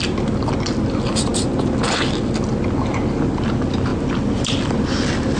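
Close-up chewing of crispy fried chicken: soft, scattered mouth clicks and small crunches, with one sharper click a little before the end. A throat clear cuts in at the very end.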